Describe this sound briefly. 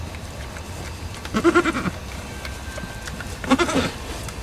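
Nigerian Dwarf goats bleating.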